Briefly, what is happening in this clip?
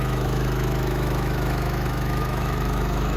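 An engine aboard a fishing boat running steadily at constant speed: an even, unbroken drone.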